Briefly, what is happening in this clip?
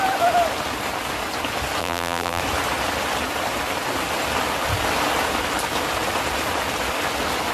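Steady rain falling on the canopy overhead and the lake shore.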